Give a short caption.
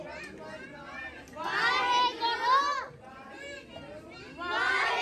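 Group of children's voices, joined by adults, reciting a prayer together in unison.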